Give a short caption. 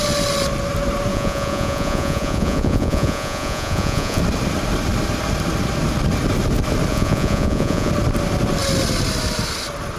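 Wind rushing over the microphone of a camera on a bicycle moving down a paved path, with a humming tone that slowly drifts up and down in pitch. A high hiss switches on and off several times.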